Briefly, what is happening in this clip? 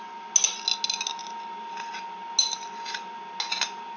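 Metal spoon clinking and scraping against a glass bowl and a plate as a potato filling is spooned out onto a tortilla: irregular short clinks with pauses between.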